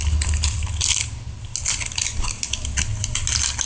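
Thin clear plastic bags crinkling and crackling in the hands as they are handled and packed away, in irregular bursts with a few light clicks.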